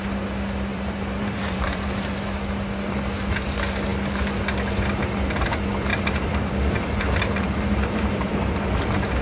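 Bus driving on a rain-wet highway, heard from inside the cabin: steady engine drone with a constant low hum and tyre hiss from the wet road, with scattered light clicks and rattles.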